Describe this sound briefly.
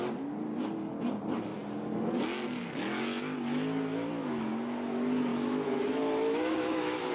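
Pro2 off-road race truck's LSX-based V8 engine, run hard, revving up and falling off again and again with each throttle change.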